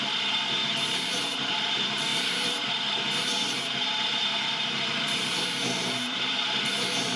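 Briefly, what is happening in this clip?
Chevis bassoon cane gouging machine running with a steady whine.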